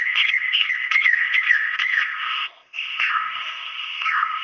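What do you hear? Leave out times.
Female grey francolin (teetar) calling.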